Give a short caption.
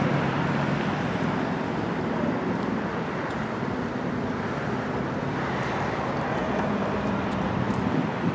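Road traffic in a city: cars passing with a steady rumble.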